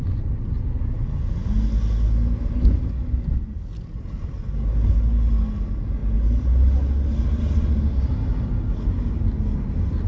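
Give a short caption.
A car driving on a city street, heard from inside the cabin.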